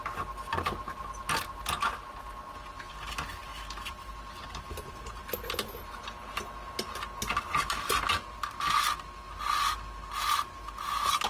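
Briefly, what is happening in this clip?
Hand work on an opened plastic emergency-light housing while desoldering its wiring.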